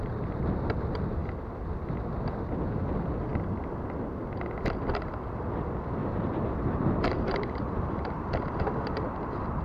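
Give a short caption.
Bicycle being ridden, with steady wind and road noise and scattered clicks and knocks.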